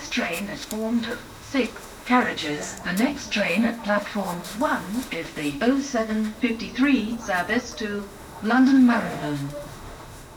Soundscapes > Urban
A recording at a train station.